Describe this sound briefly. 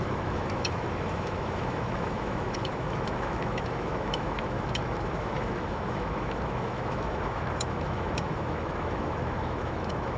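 A steady low drone, like distant machinery, with faint sharp clicks scattered through it.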